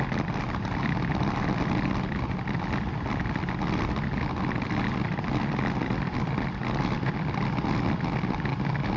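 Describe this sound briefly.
Strong wind buffeting the microphone of a moving bicycle: a loud, steady rushing noise with no break.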